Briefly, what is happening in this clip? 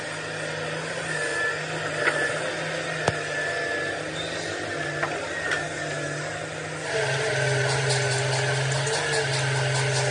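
A machine running with a steady hum and a few sharp knocks.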